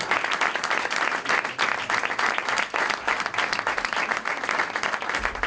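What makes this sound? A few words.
applause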